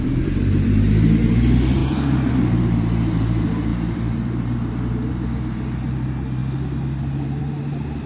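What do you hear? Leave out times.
Alexander Dennis Pointer Dart single-deck bus thrashing hard as it pulls away and accelerates: the engine note climbs and steps back at each gear change.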